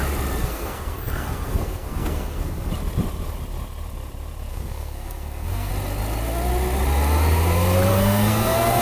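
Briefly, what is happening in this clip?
Kawasaki ZX-14 sport bike's inline-four engine under way.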